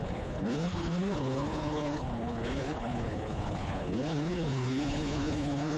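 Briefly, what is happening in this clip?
Yamaha YZ250 single-cylinder two-stroke motocross bike being ridden hard, its engine revs climbing and falling again and again as the throttle is worked and the gears change.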